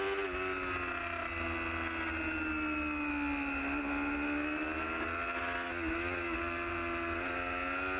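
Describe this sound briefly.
Superbike racing motorcycle's engine at high revs, heard from onboard, its pitch repeatedly climbing and dropping as the bike accelerates through the gears and slows for corners.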